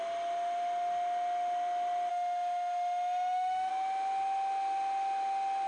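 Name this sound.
air duster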